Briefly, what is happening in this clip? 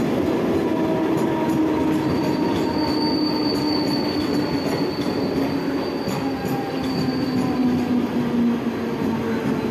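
Mumbai suburban EMU local train running in along the platform: a rumble with wheels clacking over rail joints and an electric whine that falls slowly in pitch as the train slows.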